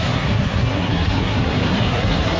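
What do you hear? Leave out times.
Loaded double-stack intermodal freight cars rolling past at track side, a steady rumble and clatter of steel wheels on the rails.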